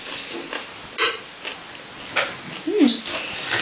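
A metal knife and fork clinking against a ceramic plate as a potato fritter is cut: one sharp clink about a second in, then a few softer clinks later on.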